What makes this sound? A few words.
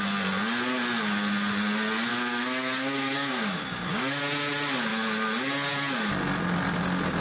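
model airplane engine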